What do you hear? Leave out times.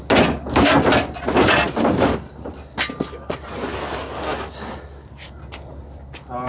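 Heavy metal handling as a pulled engine is moved on a shop engine hoist and pushed into a pickup bed.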